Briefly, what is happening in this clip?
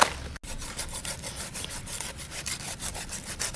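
A steel cleaver slicing and scraping through raw stingray flesh on a wooden chopping block, a steady rasping scrape.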